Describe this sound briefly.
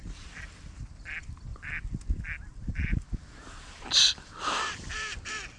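Live ducks quacking close by.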